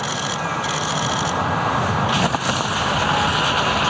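Ski jumper's skis landing and sliding on the snow of the outrun, heard as a steady rushing, scraping hiss with a short knock about two and a half seconds in.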